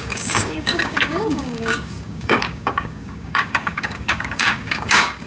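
Hard plastic toy race-car parts and clear plastic bolts clicking and clattering against each other and the tabletop as they are picked up and handled. It comes as a few separate sharp clicks, about a second apart, in the second half.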